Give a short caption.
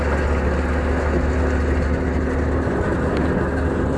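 Steady engine drone and rolling noise of a Russian off-road vehicle driving over a gravel riverbed, heard from its open back.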